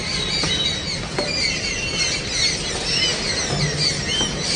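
Birds chirping: many short, high arching calls overlapping one another, with a few faint clicks in the first second or so.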